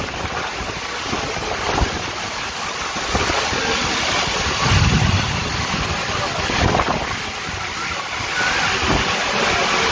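Heavy rain and gusting wind of a thunderstorm, with the wind buffeting the microphone in low rumbling surges, the strongest about five seconds in. A single sharp knock comes about six and a half seconds in.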